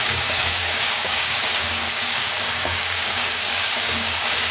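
Chopped onions, tomatoes and peas sizzling steadily in a hot metal kadhai as they are stir-fried on a high flame, with a few light clicks of the spatula against the pan.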